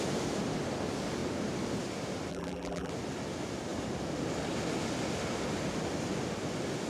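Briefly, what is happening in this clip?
Rough sea waves breaking and foaming over shoreline rocks.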